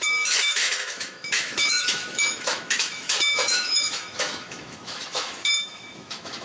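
Mechanical bells on the barrier drives of a crank-operated level-crossing barrier ringing with rapid, uneven strikes as the barrier arms come down. The ringing stops almost six seconds in.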